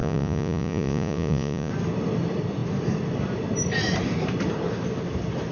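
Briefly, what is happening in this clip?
Farakka Express passenger coach running at speed, heard from the open window: steady noise of the wheels on the rails.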